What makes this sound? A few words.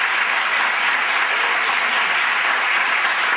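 audience applause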